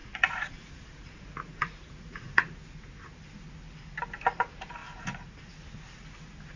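Small plastic cuvettes clicking and knocking as they are lifted out of a colorimeter's sample slot, set into a plastic rack and the next one pushed into the slot: a few scattered clicks, then a quicker cluster of them about four seconds in.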